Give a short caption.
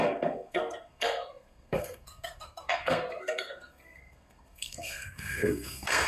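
A spanner clicking and clinking against the nut and bolt at the joint of an aluminium door closer's arms as it is tightened, a dozen or so separate metal clicks.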